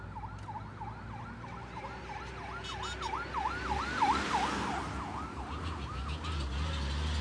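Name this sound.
siren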